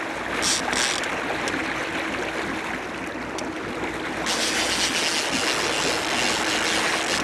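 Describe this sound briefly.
Boat under way at trolling speed: a steady rush of wind and water with a faint steady engine hum underneath.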